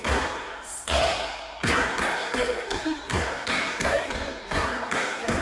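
Tap shoes striking a hard floor in a step-down, brush, step, heel-down pattern: sharp metal taps and brushes at about two a second, each tap ringing briefly.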